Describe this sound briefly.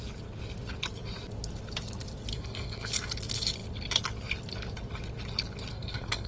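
Close-miked eating: chewing and biting with wet mouth clicks, a few sharper clicks standing out, over a steady low hum.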